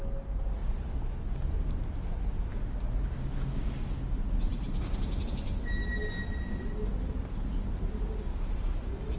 Poznan, Jezyce district, Kochanowskiego - backyard
enclosed backyard of a few old apartment buildings. wooden wind chime. someone moving dishes in one of the apartments. pigeons flying around. a bit of traffic comes over the top of the buildings. (roland r-07)